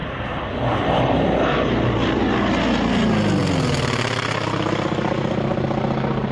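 North American T-28 Trojan's radial engine and propeller growing loud as the plane makes a low pass overhead. Its pitch drops as it goes by, about two and a half to three and a half seconds in, then it settles into a steady drone.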